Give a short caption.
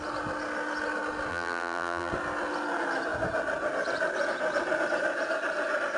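USAT Big Boy large-scale model train running past on garden track: the locomotive and its passenger cars' wheels and running gear. It makes a steady rolling sound with wavering whining tones and gets louder as the train comes near.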